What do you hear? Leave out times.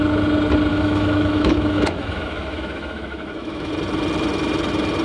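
Clicks and knocks of workpiece and clamps being handled.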